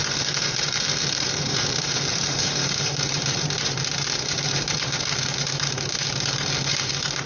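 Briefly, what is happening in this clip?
Electric arc welding on steel: the arc's continuous crackling sizzle over a steady low hum.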